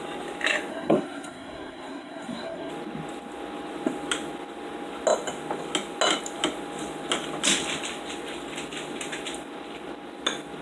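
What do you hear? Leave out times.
Knife and fork scraping and clinking on ceramic dinner plates as meat is cut, with sharp clinks scattered through.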